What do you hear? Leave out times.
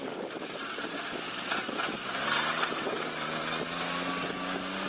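John Deere tractor's diesel engine running under load as it pulls a disc plough through dry soil, with wind on the microphone.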